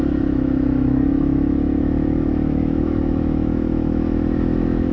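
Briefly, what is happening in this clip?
Yamaha dirt bike engine running steadily at moderate throttle while riding up a gravel trail.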